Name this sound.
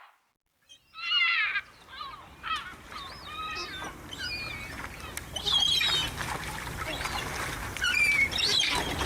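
bird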